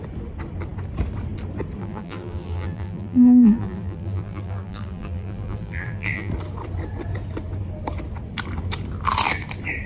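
Close-up chewing and mouth clicks of someone eating rice and latoh sea grapes, with a brief hummed sound about three and a half seconds in. Near the end comes a loud crunch as a kerupuk cracker is bitten.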